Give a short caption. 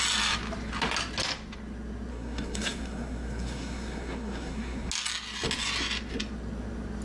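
A few sharp metallic clinks and knocks from kitchen things being handled at a stovetop stockpot, with short rustles between them, over a steady low hum.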